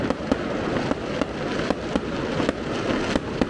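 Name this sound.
fireworks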